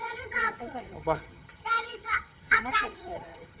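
Speech only: a young child's high voice and adults calling out in short, excited phrases.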